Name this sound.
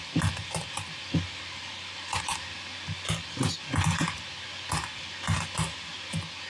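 computer keyboard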